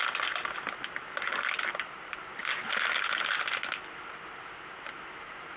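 Packaging rustling and crinkling in several bursts as hands rummage in a cardboard box, dying away about three and a half seconds in, with a faint click near the end.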